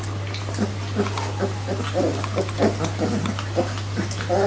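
Greater Swiss Mountain Dog puppies licking each other's faces: soft wet smacks and licks, with two short pitched puppy grunts near the end.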